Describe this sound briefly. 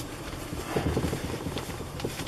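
Nylon-like NBC suit trousers rustling and crinkling as they are unfolded and spread out by hand.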